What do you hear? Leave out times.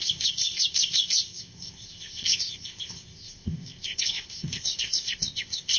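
Bar-winged prinia (ciblek) singing.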